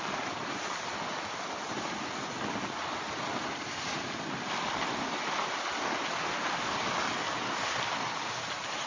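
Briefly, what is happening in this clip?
Steady hiss of boards sliding over groomed snow.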